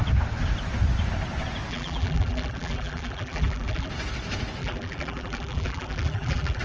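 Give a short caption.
Distant narrow-gauge steam locomotive approaching, heard as an uneven low rumble.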